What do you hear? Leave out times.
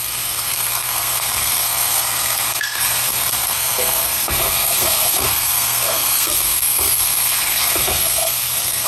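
Chopped onions and tomatoes sizzling in oil in a frying pan, stirred and scraped with a wooden spoon.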